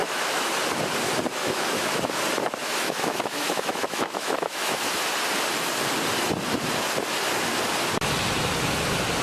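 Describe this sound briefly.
Hurricane Ian's wind and driving rain rushing steadily. Gusts buffet the microphone.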